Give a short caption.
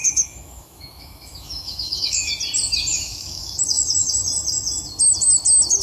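Garden songbirds singing.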